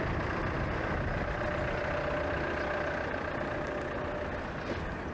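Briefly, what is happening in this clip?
Road traffic passing on a street.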